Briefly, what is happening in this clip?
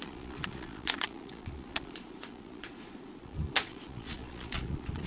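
Crumpled brown paper crinkling and rustling in irregular snaps as Bengal kittens paw at and pounce on it, with a few soft thumps of paws landing.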